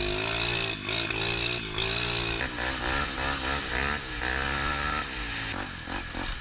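Off-road engines revving up and easing off while riding over rough ground: first a pit bike's single-cylinder engine, then, about two and a half seconds in, a Polaris Predator quad's.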